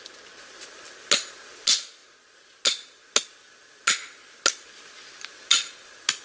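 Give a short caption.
Hatchet striking the tops of wooden stakes, driving them into the ground.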